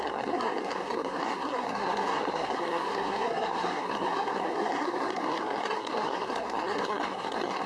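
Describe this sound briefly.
Small motorbike engine running under way with road and wind noise.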